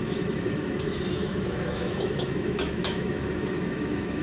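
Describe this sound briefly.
Gas wok burner running with a steady rumble under the wok, while a metal wok spatula clinks and scrapes against the wok a handful of times as scrambled egg is stirred.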